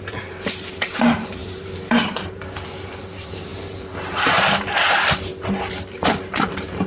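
The heavy steel shell of a scroll compressor being shifted by hand and stood upright: two sharp metal knocks a second apart, then a short scraping rustle and a run of lighter clicks and knocks.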